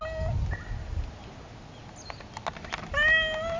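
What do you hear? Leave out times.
Cats meowing: a few separate calls.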